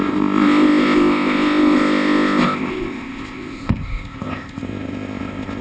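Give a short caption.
MX2 motocross bike engine ridden hard, revving up and down as the rider opens and closes the throttle and shifts gears.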